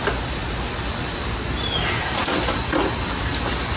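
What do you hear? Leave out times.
A few sharp metallic clicks and knocks over a low steady hum.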